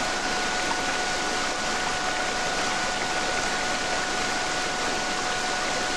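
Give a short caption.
Waterfall sound, a steady, unbroken rush, with a continuous pure tone and its octave held beneath it: a 'DNA repair' healing frequency for headphone listening.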